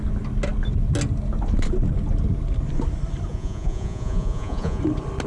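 Wind on the microphone and a low rumble from a small aluminium boat drifting on open water, with a few sharp knocks of gear in the boat.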